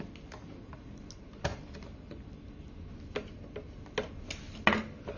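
Irregular small clicks and taps of a thin screwdriver and a CR2032 coin-cell battery against the opened plastic case of a car key fob as the battery is pried at, about half a dozen in all, with louder ones about a second in and near the end.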